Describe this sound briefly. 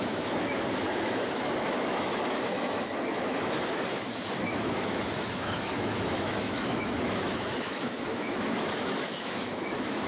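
Double-stack intermodal container train, its loaded well cars rolling past close by: a loud, steady noise of steel wheels on rail.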